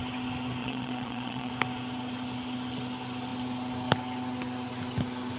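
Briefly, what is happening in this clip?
A machine running with a steady hum, with a few sharp clicks and knocks over it.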